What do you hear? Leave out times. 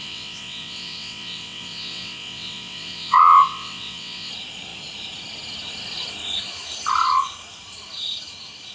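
African scops owl calling.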